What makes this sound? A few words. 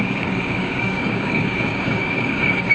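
lathe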